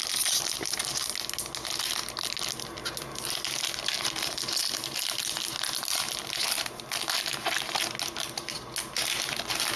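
Foil trading-card pack wrapper crinkling and crackling as it is handled and crumpled by hand; the crackling stops about a second before the end.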